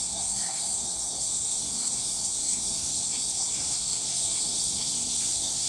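A steady, high-pitched chorus of summer insects.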